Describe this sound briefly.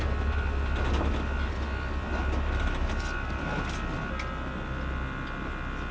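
Class A motorhome on the move: a steady low engine and road rumble from the cab, with scattered rattles.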